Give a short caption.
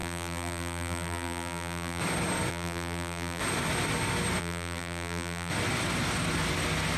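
Loram rail grinder train passing, its grinding stones grinding the rail head as they pass and throwing sparks, with a low engine drone beneath. It is a loud, steady grinding rush. This is routine rail grinding that smooths out irregularities in the track, not a fault.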